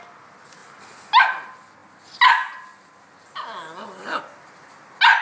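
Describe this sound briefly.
Young Bouvier des Flandres puppies, 7½ weeks old, barking in short, high yaps, one or two at a time with a few whinier drawn-out ones between.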